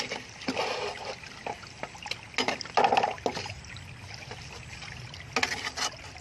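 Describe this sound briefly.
Metal spatula scraping and clinking against an aluminium wok as food is stirred and lifted out. There are several sharp clinks.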